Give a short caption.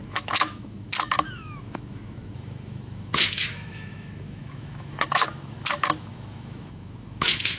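A .22 LR rimfire rifle.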